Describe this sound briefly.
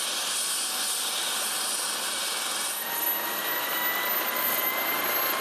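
MD Explorer twin-turboshaft helicopter starting up on the pad: a steady turbine whine and hiss as the main rotor turns.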